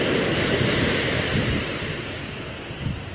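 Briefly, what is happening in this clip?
Sea surf breaking and washing up a sandy beach in a rough sea ahead of a storm.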